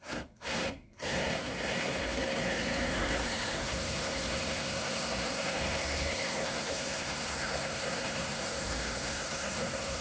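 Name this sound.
trailer jack motor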